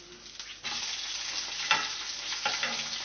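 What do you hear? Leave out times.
Eggs sizzling in a nonstick frying pan while a metal spoon clinks and scrapes against the pan.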